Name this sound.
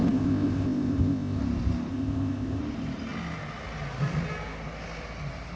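vehicle engine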